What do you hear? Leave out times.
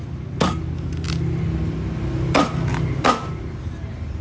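Large kitchen knife chopping an ear of corn into rounds on a wooden chopping board.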